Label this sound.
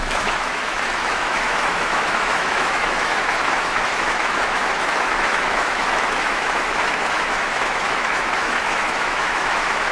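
applause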